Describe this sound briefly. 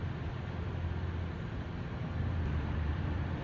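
Bass boat's outboard motor running steadily under way.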